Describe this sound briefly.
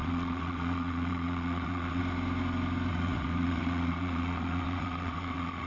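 Extra 200 aerobatic plane's four-cylinder Lycoming engine and propeller droning steadily, heard from the cockpit, with the loudness dipping slightly a few times as the plane manoeuvres.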